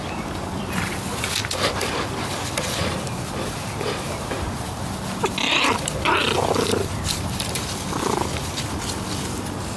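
Two small puppies play-fighting, giving a few short bursts of play-growling about five and a half to six and a half seconds in, with a sharp click about one and a half seconds in.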